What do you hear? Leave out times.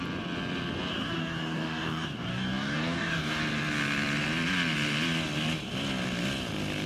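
Enduro dirt bike engine climbing a steep hill under load, its revs rising and falling repeatedly as the throttle is worked.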